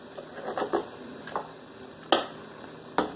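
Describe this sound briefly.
Soft taps and knocks of chopped vegetables and cabbage leaves being gathered and pressed together by hand on a cutting board.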